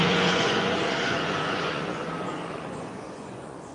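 Noise of a passing vehicle fading steadily away, with a low steady hum that stops about half a second in.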